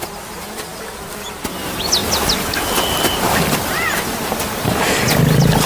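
Young lions growling low as they feed on a hippo carcass, the loudest growl about five seconds in, with insects buzzing around the carcass.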